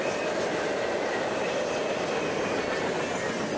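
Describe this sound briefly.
Cars of a mixed freight train (boxcars and tank cars) rolling past: a loud, steady clatter of steel wheels over the rails, with a faint wheel squeal now and then.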